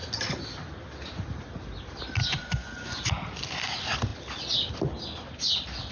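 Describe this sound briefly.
Small kitchen knife cutting a red onion on a wooden cutting board.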